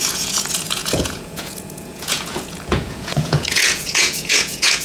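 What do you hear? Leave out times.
Hand pepper mill being twisted to grind black pepper.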